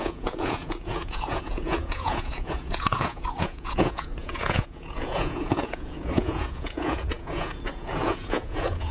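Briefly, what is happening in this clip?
Ice coated in dry buckwheat powder being bitten and crunched, close to the microphone: a dense, continuous run of crackling crunches and chewing.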